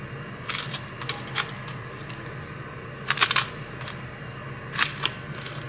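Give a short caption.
Small kitchen knife cutting through a crisp thin-crust pizza on a metal baking tray: short crunching scrapes of the blade through the crust and against the pan, about six of them.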